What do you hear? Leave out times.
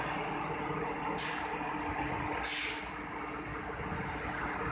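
High-pressure PET-blowing air compressor running steadily, its electric motor and pump giving a steady hum and clatter.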